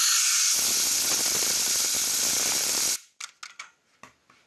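Compressed-air blow gun blasting a jet against an apple held in the palm to spin it up: a loud steady hiss that grows fuller and deeper about a second in, then cuts off suddenly after about three seconds. A few light clicks follow.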